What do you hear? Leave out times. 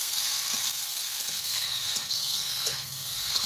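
Taro corms coated in spice paste sizzling in hot oil in a metal karahi as the masala is fried down, with a metal spatula scraping the pan in short clicks as they are stirred.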